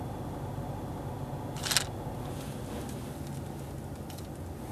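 Low, steady hum of a car's cabin, with one brief noise about two seconds in.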